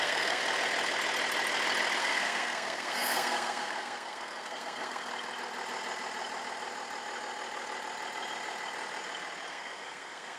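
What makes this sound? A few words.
diesel engine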